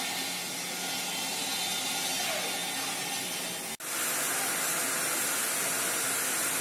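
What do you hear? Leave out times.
Sawmill machinery running: a steady, loud mechanical din with several humming tones.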